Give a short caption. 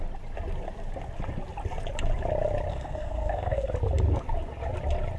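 Underwater sound picked up by a camera in its housing during a spearfishing dive.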